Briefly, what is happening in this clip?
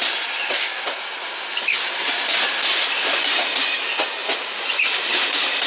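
Passenger coaches of an express train rolling past and pulling out, their wheels clicking over rail joints ever faster and louder as the train gathers speed, with a few short wheel squeals.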